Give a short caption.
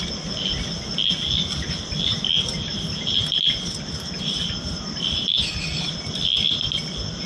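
Insects chirping: a repeated pulsing trill over a steady high buzz.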